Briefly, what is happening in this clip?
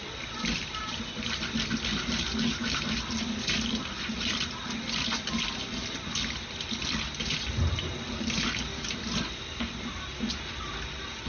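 Kitchen faucet running steadily into a stainless steel sink while dishes are hand-washed, with scattered clinks and knocks of dishware and utensils.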